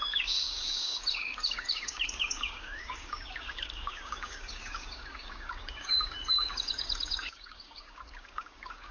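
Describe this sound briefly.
Birds chirping and trilling over a soft steady hiss.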